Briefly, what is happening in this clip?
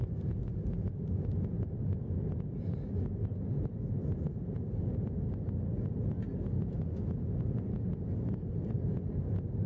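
Cabin noise of an Airbus A319 on its landing roll: a loud, steady rumble of the engines and the wheels on the runway, with many small knocks from the landing gear. The ground spoilers are raised on the wing.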